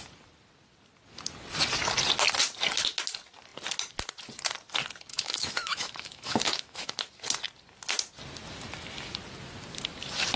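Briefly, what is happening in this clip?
Hands squishing and stretching clear slime loaded with fried-egg charms and beads, making a dense run of sticky clicks and crackles. The sound is broken by a few brief silences.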